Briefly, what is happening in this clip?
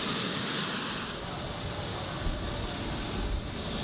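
Lockheed Martin F-35 Lightning II's single Pratt & Whitney F135 turbofan at takeoff power as the jet rolls and climbs away.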